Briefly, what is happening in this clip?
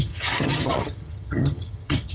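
Tool-handling noises on a work table: a few sharp clicks and taps.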